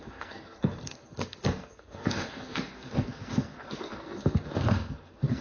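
Scissors cutting through the packing tape on a cardboard box: an irregular run of clicks and short scrapes as the blades work along the seam.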